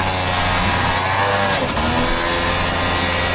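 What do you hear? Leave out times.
A motor vehicle engine running loudly and steadily.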